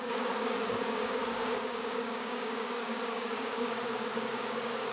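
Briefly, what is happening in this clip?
A swarm of honey bees buzzing: a steady, dense hum of many bees flying around the cluster where their queen has landed.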